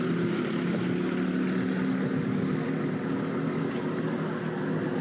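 A steady engine hum, even and unbroken, with no speech over it.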